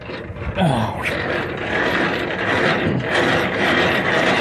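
Semi-trailer landing gear being hand-cranked up, its gearbox running with a steady ratcheting gear noise from about a second in. The legs turn freely because the loaded trailer's weight is on the truck.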